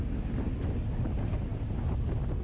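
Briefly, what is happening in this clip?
Steady low drone of a passenger ferry's engine under way, with wind buffeting the microphone.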